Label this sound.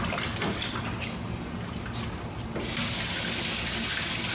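water tap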